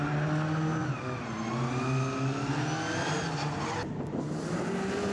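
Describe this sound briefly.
Competition car's engine on a slalom run, revving hard: the pitch climbs, drops at gear changes and climbs again.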